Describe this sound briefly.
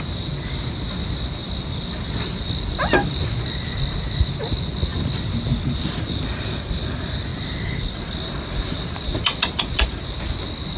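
A kitten meowing over and over, about a dozen short meows that each rise and fall in pitch.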